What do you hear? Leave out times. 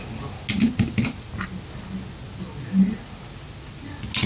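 Plastic LEGO pieces clicking and tapping on a wooden tabletop as they are picked up and fitted together: scattered sharp clicks.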